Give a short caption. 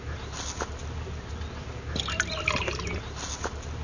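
Water splashing and dripping around a live snakehead (murrel) fish in a steel bowl of water, in a few short splashes, with water running off the fish as it is held up.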